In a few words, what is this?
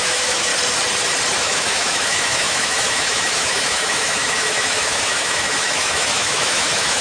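angle grinder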